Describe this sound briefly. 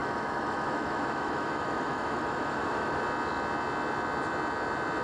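Jet airliner's engine heard from inside the cabin beside the wing in flight: a steady, unchanging drone of engine and airflow noise with a few thin, steady whining tones from the fan.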